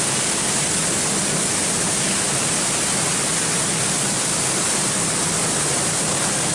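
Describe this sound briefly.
Tammermatic UltraLux rollover car wash spraying water at high pressure onto a car: a loud, steady hiss of jets, with a faint steady hum beneath.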